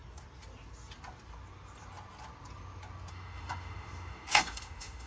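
Small metallic clicks and scrapes of parking brake shoe hardware being worked by hand inside a rear brake drum, as a hold-down clip is pushed in and turned to lock the shoe in place. One sharp metallic click about four and a half seconds in is the loudest sound.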